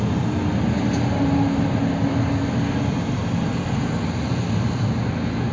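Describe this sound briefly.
Steady road and engine noise heard from inside a moving car's cabin: tyre rumble with a low engine hum underneath.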